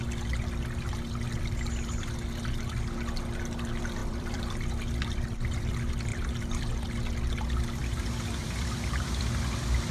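Water trickling steadily in a garden pond water feature, with a steady low hum underneath.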